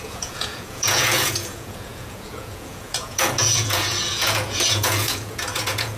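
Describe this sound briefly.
Long metal stirring rod clanking and scraping against the inside of a stainless steel pot in irregular bursts as cheese curds are stirred in the whey during cooking.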